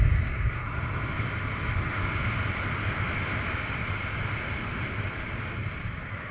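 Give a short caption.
Wind noise from in-flight paragliding airflow rushing over the camera microphone.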